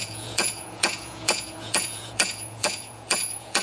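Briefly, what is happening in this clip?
A hand hammer strikes a steel rebar pin again and again, driving it into the ground by hand.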